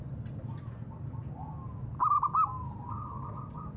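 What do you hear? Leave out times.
Zebra dove (perkutut) cooing.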